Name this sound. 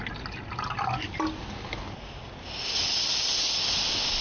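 pouring water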